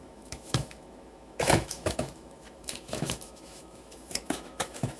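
Topps Stadium Club trading cards and their small cardboard box being handled: irregular light clicks, taps and rustles, several across a few seconds.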